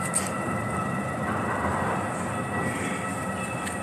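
Steady city street traffic noise with several steady high-pitched whining tones running through it, and a faint click about half a second in.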